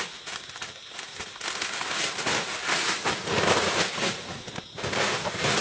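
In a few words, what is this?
thatch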